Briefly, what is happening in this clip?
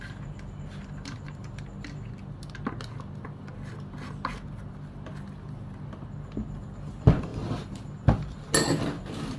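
Sharp knocks and clicks of the plastic housing covers on a Stihl 440 chainsaw being fitted and handled on a workbench.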